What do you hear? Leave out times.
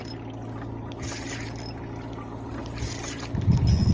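A small fishing boat's motor humming steadily, with dull thumps and knocks from handling a spinning rod and reel as line is retrieved.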